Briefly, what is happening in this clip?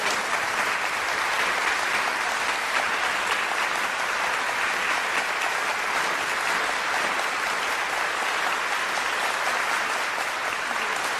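Audience applauding, breaking out all at once and holding at a steady level.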